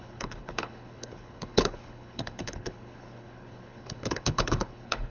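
Computer keyboard typing in short, irregular bursts of keystrokes, quiet against a faint steady hum.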